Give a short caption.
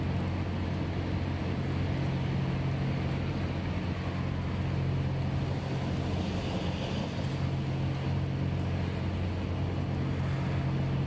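Steady rain falling on wet pavement, under a loud, steady low mechanical hum that does not change.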